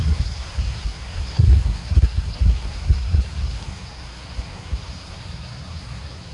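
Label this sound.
wind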